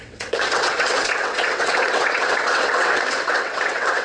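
Audience applauding, starting about half a second in and holding steady as a dense patter of many hands clapping.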